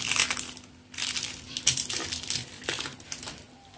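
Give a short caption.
A long-haired cat eating dry kibble: irregular bouts of crunching and chewing.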